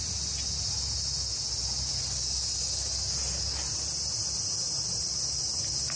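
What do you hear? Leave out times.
A steady high-pitched chorus of insects chirring.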